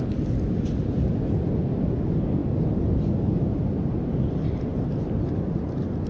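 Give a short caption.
Steady low rumble of wind buffeting the microphone and surf on the beach, with a few faint clicks.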